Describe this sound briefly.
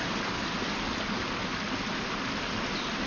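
Shallow creek water running steadily over a concrete ford and down into the stream bed: an even, unbroken rush of flowing water.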